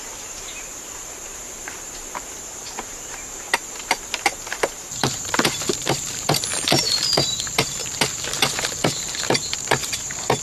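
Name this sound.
hand tool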